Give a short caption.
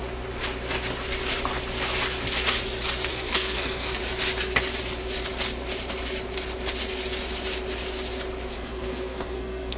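Rustling and rubbing of a rag as grease is wiped off the fingers.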